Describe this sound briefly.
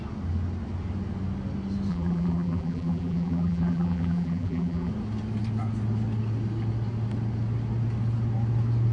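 Low, steady droning hum inside the cabin of an Airbus A350-900 on the ground.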